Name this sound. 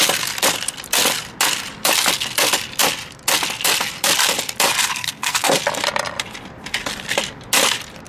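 hammer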